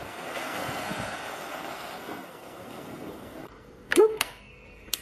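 Sea surf and wind noise for about four seconds. Then two loud, short, sharp sounds come about a second apart, followed by a faint steady high tone.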